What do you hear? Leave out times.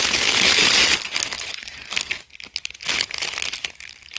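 Craft paper sheets and packets rustling and crinkling as they are picked up and moved.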